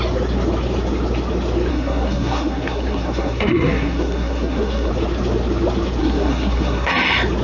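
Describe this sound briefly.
Steady running water from the aquarium tanks' filtration, with a few brief louder noises.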